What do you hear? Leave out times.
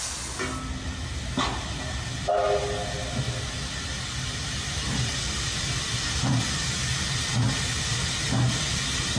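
NSW 36 class steam locomotive 3642 working hard as it gets under way.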